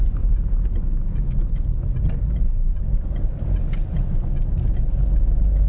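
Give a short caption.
Car driving on town streets heard from inside the cabin: a loud, steady low rumble of engine and road noise.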